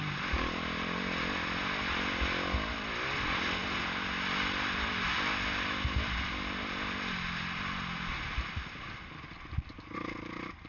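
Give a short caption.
Motocross bike engine revving up and down as it is ridden round a dirt track, heard from a camera on the rider's helmet. Repeated sharp knocks and clatter come through as the bike crosses the ruts and bumps.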